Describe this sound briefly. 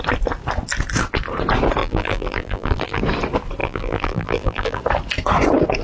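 Close-miked chewing and biting of soup dumplings in chili oil: a continuous, irregular stream of mouth sounds with many short clicks.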